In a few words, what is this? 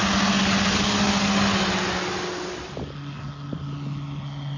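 propeller airplane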